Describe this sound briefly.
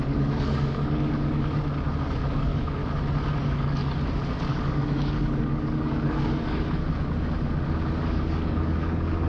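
Car engine and tyre noise heard from inside a moving car's cabin, a steady rumble throughout. The engine note rises and falls slightly as the car speeds up and slows.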